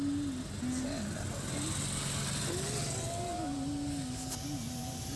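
Steady road and engine rumble inside a moving car's cabin, with a wavering tune carried over it.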